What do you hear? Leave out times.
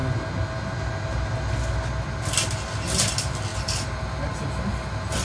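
Inside a Mercedes-Benz Citaro C2 G articulated city bus.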